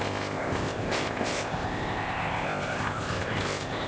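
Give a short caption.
Dirt bike engine revving up and down repeatedly under hard throttle while the bike is ridden on its rear wheel in wheelies, with other motorcycles and ATVs running close by and wind rushing over the microphone.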